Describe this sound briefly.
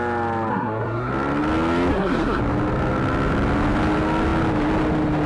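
Honda CBR125's single-cylinder four-stroke engine accelerating through the gears.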